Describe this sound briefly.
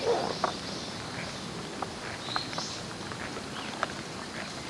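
Scattered light clicks and ticks of fishing tackle at irregular spacing while a topwater lure is worked back, with a few short high bird chirps.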